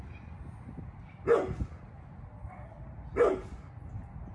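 Pit bull barking: two single, short barks about two seconds apart.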